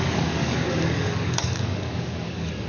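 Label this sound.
kitten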